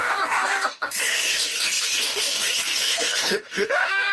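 A man laughing hysterically and loudly in an edited-in meme clip, with rising squealing whoops near the end.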